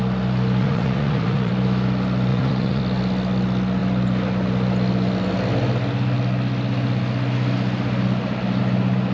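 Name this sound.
ferry engine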